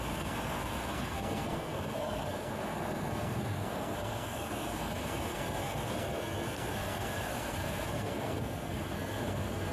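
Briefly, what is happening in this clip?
ÖBB Class 2016 'Hercules' (Siemens ER20) diesel-electric locomotive, with its 16-cylinder MTU engine, running steadily as it pushes the train, together with wheel-on-rail noise. Heard from inside the coach coupled directly to it.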